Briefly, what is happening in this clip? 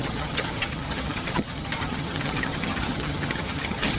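Rain falling steadily.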